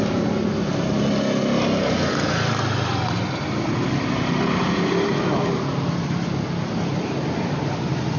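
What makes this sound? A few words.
motor vehicle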